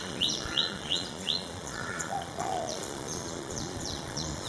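Birds chirping: a run of short rising notes, about three a second, followed by scattered higher chirps, over a steady outdoor background.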